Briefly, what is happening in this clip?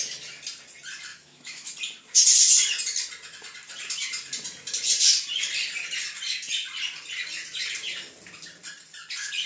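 A flock of budgerigars chattering and squawking: a dense, continuous run of high chirps.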